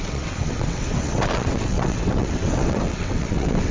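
Wind buffeting the microphone of a camera carried on a moving vehicle, a loud, steady low rumble with a stronger gust about one and a half seconds in.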